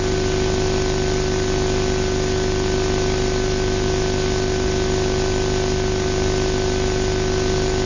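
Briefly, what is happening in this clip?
Steady hiss with an electrical hum made of several constant tones, unchanging throughout, with no distinct sounds.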